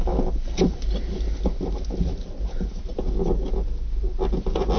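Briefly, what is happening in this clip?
Hands handling the fuel hoses and plastic connectors on a vehicle fuel tank's pump and sender unit.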